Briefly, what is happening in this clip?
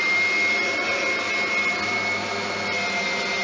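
1989 Kirby G4 Tech Drive upright vacuum cleaner running steadily over carpet, its motor giving a constant high whine.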